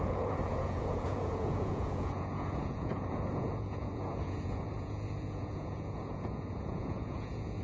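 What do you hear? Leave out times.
Motorcycle riding at speed: wind rushing over the microphone, with the engine's steady hum underneath.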